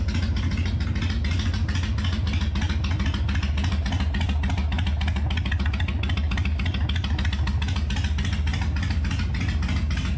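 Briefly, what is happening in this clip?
Harley-Davidson Sportster's air-cooled V-twin running steadily with an even, rhythmic exhaust beat.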